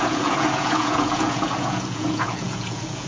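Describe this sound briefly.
1980s Armitage Shanks toilet with a Crees flush, flushing.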